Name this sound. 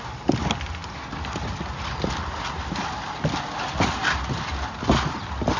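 footsteps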